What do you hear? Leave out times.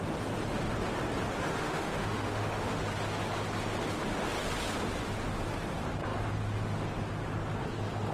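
A large sportfishing yacht's diesel engines drone as it runs toward the camera at speed, growing louder as it nears. Wind and the rush of sea and wake water run under it.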